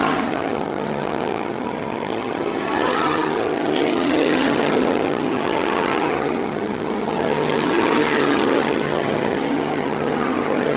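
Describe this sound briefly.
A pack of super late model stock cars racing, their V8 engines running hard.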